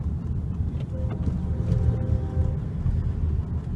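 Low, steady rumble of a car heard from inside its cabin. A faint held tone sounds for about a second and a half partway through.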